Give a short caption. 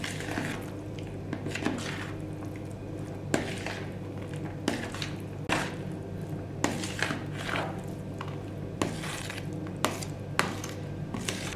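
Metal spoon stirring a salad in a plastic bowl.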